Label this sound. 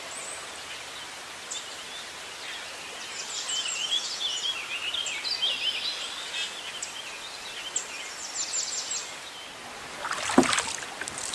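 songbird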